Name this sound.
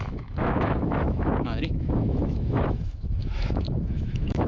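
shotgun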